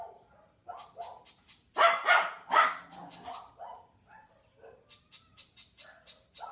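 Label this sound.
dog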